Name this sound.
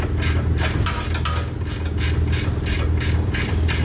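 ratchet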